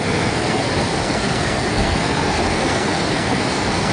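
River water rushing over rocks in small rapids, a steady hiss.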